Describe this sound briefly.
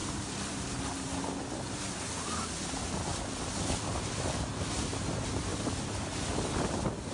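Sea-Doo jet ski engine running at a steady pitch, with wind buffeting the microphone and water rushing past the hull.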